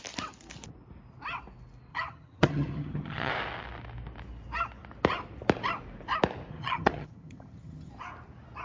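A dog barking again and again while fireworks go off around it with sharp bangs, and a short hiss about two and a half seconds in.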